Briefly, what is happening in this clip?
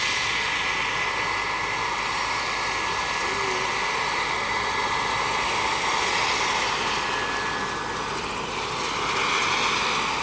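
Radio-controlled scale model Bell 412 helicopter with a small gas-turbine engine, lifting off and flying low.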